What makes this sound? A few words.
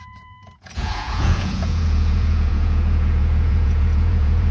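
diesel engine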